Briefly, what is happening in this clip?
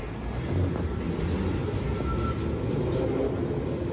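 London Underground Bakerloo line 1972 Stock tube train pulling out of the platform and accelerating past.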